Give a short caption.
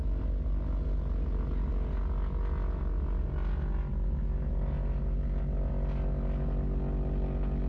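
Propeller engines of a small twin-engine plane running steadily, a loud even drone with a low rumble, heard from inside the cabin.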